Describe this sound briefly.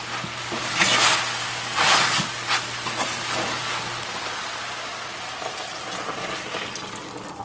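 Soya chunks sizzling in a hot metal pan.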